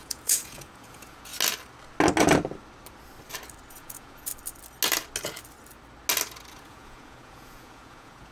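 Metal finger rings and twisted steel wire of a survival wire saw being handled on a desk: sharp metallic clinks, like coins dropping, about five times at irregular intervals, with a quick cluster of them between two and three seconds in and quieter ticking between.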